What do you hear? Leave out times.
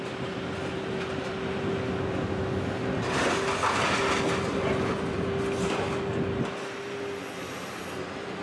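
Scrap-yard grapple crane running as it lifts a refrigerator out of a pickup bed, with a steady whine from its machinery.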